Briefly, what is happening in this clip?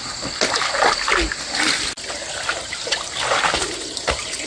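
Water trickling and sloshing as laundry is rinsed by hand in a shallow stream.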